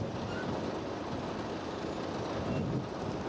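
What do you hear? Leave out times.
Two station escalators running, a steady mechanical rumble and rattle that swells and eases unevenly.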